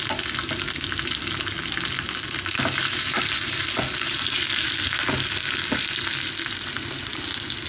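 Tempering of crushed garlic, green chillies and curry leaves sizzling in hot oil in a small steel pan, with a steady hiss. A wooden spatula stirring it knocks and scrapes against the pan now and then.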